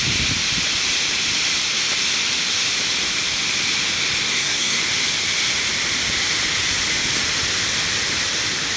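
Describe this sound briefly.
Enola Gaye EG18X smoke grenade hissing steadily as it vents smoke.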